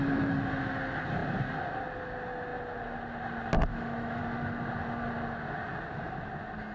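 Suzuki GSX-R 600 inline-four engine running at a steady cruise with wind rushing over the microphone, its note easing slowly lower. A single sharp knock about three and a half seconds in.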